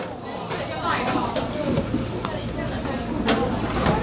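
A metal baking tray is slid onto the rack of a stainless-steel deck oven with a few sharp metallic clinks and knocks. The oven door shuts with a louder bang near the end.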